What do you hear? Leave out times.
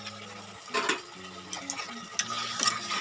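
Raw mutton pieces dropped into hot masala in an aluminium pressure cooker and stirred with a metal spatula: repeated scrapes and clinks of metal on the pot, with a light sizzle of frying.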